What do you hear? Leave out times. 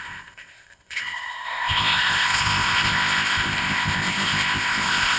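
Vaterra Twin Hammers RC truck's electric drive heard from on board: a steady high motor whine over a rough rumble of the tyres on the ground.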